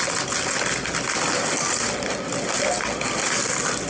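Frosted Flakes with marshmallows pouring from the box's plastic bag liner into a plastic container: a steady crackling rattle of many small clicks as the flakes land, with the bag liner crinkling.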